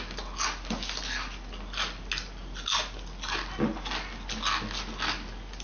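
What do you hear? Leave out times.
Close-up crunching and chewing of crisp snack chips: a run of sharp crunches.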